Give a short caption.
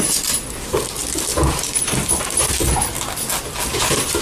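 A pet dog making small whining sounds over scattered knocks and rustles as plastic-wrapped sausage rolls are cut open and handled at an electric skillet.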